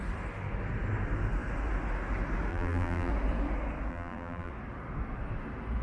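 City street traffic noise, with a vehicle passing close by that swells about a half to two and a half seconds in and then eases off.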